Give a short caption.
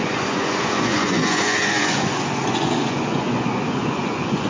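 Steady outdoor traffic noise.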